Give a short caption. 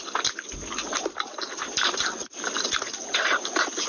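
Close-miked, wet chewing and lip-smacking of a person eating curry-soaked rice and chicken by hand: a dense run of small smacks and clicks.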